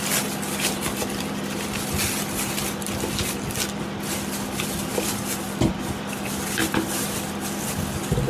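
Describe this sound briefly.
Shopping being handled on a desk: plastic bags and bottles moved about and set down, with a few sharp knocks.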